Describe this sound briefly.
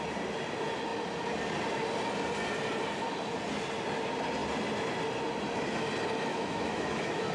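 Railroad tank cars of a freight train rolling steadily past, steel wheels clacking over the rail joints with a steady ringing squeal from the wheels.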